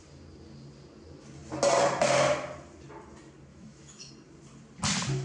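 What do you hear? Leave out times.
Knocks and clatter as baby macaques jostle on their chairs and handle plastic feeding bottles at a table.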